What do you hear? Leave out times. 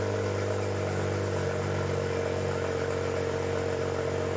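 BMW M135i cold-starting on its stock exhaust: a few faint clicks.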